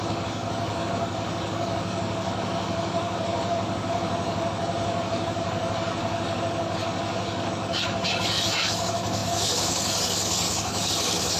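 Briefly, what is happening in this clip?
Homemade engine-driven circular sawmill (srekel) running with a steady engine drone while a johar log is ripped lengthwise.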